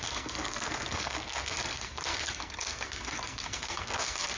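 Foil booster packs of HeroClix miniatures crinkling and rustling as they are handled and opened by hand, with dense, irregular crackles throughout.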